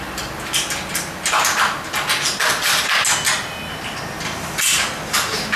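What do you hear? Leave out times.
Frame sections of a fixed-frame projection screen being handled and joined at the corners by hand: irregular clicks, knocks and scrapes.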